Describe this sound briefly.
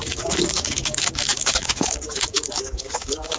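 Plastic mailer bag crinkling and tearing as it is handled and opened.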